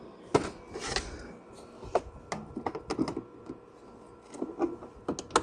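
Plastic clicks and rattles of a cabin air filter being slid into its housing behind the glove box of a Toyota Prius C, with the housing cover handled. A scatter of short sharp clicks, the loudest about half a second in and near the end.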